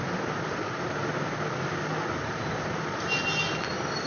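Steady background noise with no speech, and a faint high-pitched tone lasting about half a second near the end.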